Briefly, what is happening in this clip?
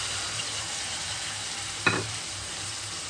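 Tomato wedges sizzling in hot oil in an aluminium kadai, the sizzle gradually dying down as they settle.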